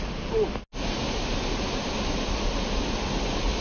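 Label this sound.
stream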